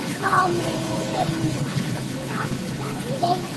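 A young child's faint voice in drawn-out, wavering sung notes, over steady outdoor background noise.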